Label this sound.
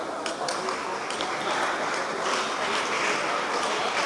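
table tennis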